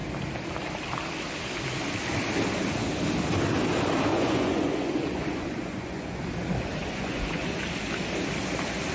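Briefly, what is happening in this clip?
Sea waves surging and breaking.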